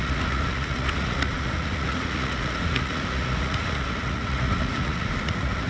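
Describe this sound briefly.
Aprilia RSV 1000 R's 60° V-twin engine running steadily at cruising speed in fifth gear, mixed with a rush of wind noise.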